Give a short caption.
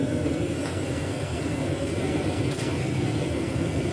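Steady rushing noise of a gas wok burner firing under a wok of rad na gravy, with a few light clicks of a metal ladle against the pans.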